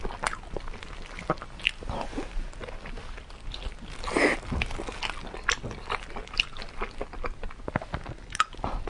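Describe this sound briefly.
Close-miked eating: a soft glazed stuffed bun torn apart by hand and bitten into, with steady chewing and wet mouth sounds. There are many small clicks and several louder bites.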